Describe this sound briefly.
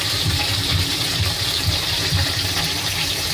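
Fish pieces frying in hot oil in a kadhai, a steady sizzling hiss.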